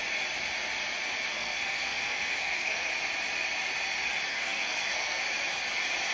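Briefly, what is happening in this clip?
Handheld blow dryer running, a steady rushing hiss of blown air that holds at one level throughout, used to push wet acrylic pour paint across the canvas.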